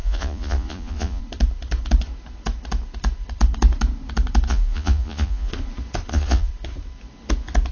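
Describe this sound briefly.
Stylus tapping and clicking on a tablet during handwriting: quick runs of sharp clicks with dull low knocks, broken by a couple of short pauses.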